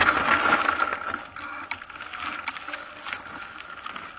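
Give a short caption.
Riding noise from a bicycle on a rough, slushy park path: rattling and a steady high hum.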